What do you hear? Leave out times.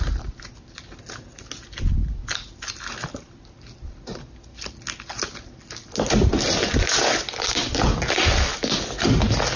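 Hands squeezing and kneading a lump of glossy slime.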